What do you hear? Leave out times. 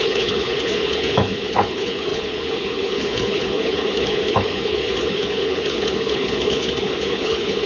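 Steady rushing noise from a gas hob where a lidded pot of soup is boiling hard.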